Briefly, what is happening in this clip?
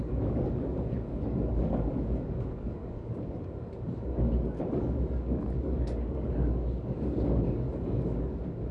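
Nankai 30000 series electric train running at about 58 km/h, heard from the front of the cab.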